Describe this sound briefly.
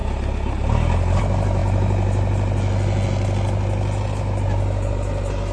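Diesel engine of a JCB 3DX backhoe loader running under load as it works its front bucket full of brick rubble.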